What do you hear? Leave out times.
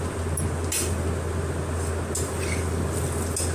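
Whole boiled eggs sizzling as they shallow-fry in hot oil in a metal kadai, with a few sharp clicks of a slotted spatula against the pan as they are turned.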